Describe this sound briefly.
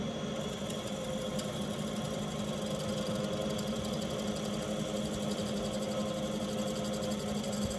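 Wood lathe running steadily while a bowl gouge cuts the spinning Goncalo Alves bowl: an even motor hum with the scraping noise of the cut and shavings coming off the wood.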